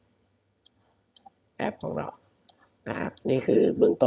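A few sharp single clicks of a computer mouse, spaced irregularly, with a man's voice talking between and after them.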